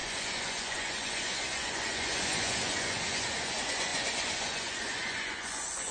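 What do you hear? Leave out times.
Indian Railways express passenger train passing close by at about 110 km/h: a loud, steady rush of wheels on rail with clickety-clack.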